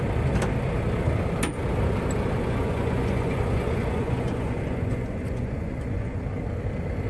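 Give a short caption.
Semi tractor's diesel engine idling with a steady low rumble.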